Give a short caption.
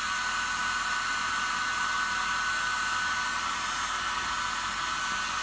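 Handheld hair dryer running steadily, blowing hot air over a vinyl helmet decal to warm its glue; a steady high whine sits over the rush of air.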